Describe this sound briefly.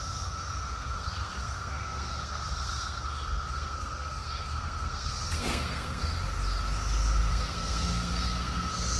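Chorus of Brood X periodical cicadas, a steady unbroken drone, with birds chirping over it and a low rumble underneath.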